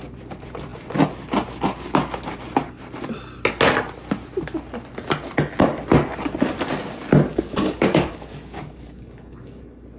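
Packaging being torn and pulled open by hand: a run of sharp crinkles, clicks and rips that stops about nine seconds in.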